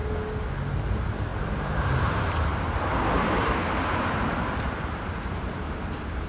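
A car passing along the street: tyre and engine noise swells to a peak about three seconds in, then fades, over steady city traffic noise.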